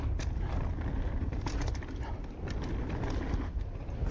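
Mountain bike rolling down a dirt forest singletrack: steady low wind rumble on the microphone, tyre noise, and frequent short clicks and rattles from the bike over the rough ground.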